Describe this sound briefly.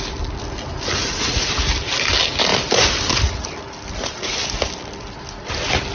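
Plastic bubble wrap crinkling and crackling as it is handled.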